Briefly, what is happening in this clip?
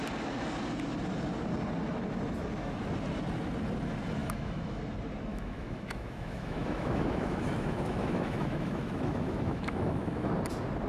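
CFM56-7B turbofan engines of a Lion Air Boeing 737-900ER running loud as the airliner rolls along the runway, with strong wind buffeting the microphone.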